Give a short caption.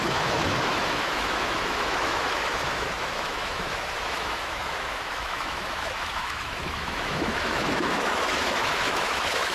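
Small waves lapping and washing up on a shallow beach, the wash swelling and fading, with wind on the microphone. The sound changes abruptly a few times.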